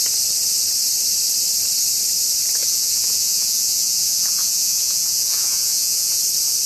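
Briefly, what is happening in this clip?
Dense, steady, high-pitched chorus of summer insects, unchanging throughout, with faint scattered small clicks beneath it.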